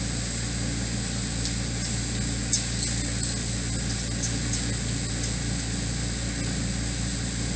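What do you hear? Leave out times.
Steady low machine hum of the room's background noise, unchanging throughout.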